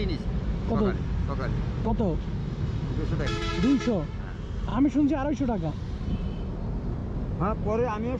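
A vehicle horn sounds once, a single steady toot of under a second about three and a half seconds in, over a low steady rumble.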